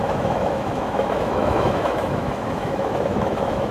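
Train running along the track, heard from inside the carriage: a steady rumble of wheels on rail.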